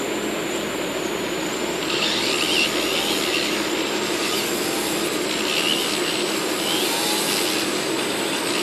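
Steady mechanical whirring noise with a faint, thin high-pitched whine running through it.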